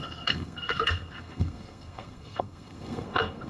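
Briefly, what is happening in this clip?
Damper rod sliding down inside a Triumph 675 upside-down fork leg and being seated in the bottom of the leg: irregular metallic clinks and short scraping rattles, some with a brief ring.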